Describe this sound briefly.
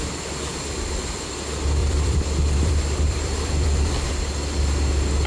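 Borewell drilling rig and its engine-driven air compressor running steadily under load: a loud low drone that swells and eases, over a wide hiss with a thin steady high whine.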